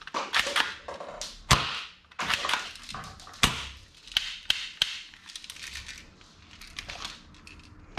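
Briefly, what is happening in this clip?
Hard plastic toy guns handled and set down on a wooden tabletop: a string of sharp, irregular clacks and knocks.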